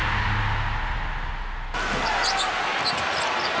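The deep, fading tail of a TV sports intro sting, a low boom and whoosh. About two seconds in it cuts to arena sound: crowd noise with a basketball being dribbled on the hardwood court.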